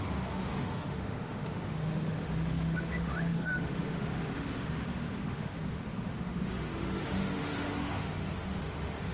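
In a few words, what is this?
background noise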